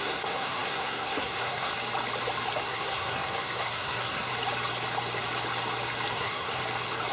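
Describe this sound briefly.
Garden water feature's water trickling steadily over rocks into a shallow pool, with a low steady hum underneath.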